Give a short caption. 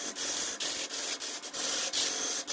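A tool scraping against wood spinning on a wood lathe: a steady rasping hiss with a few short breaks.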